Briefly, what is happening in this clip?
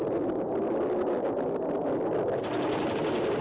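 Jet aircraft in flight: a loud, steady, rushing engine roar.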